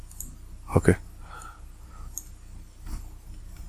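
A few computer mouse clicks, the loudest about three seconds in, with a brief spoken "okay" about a second in.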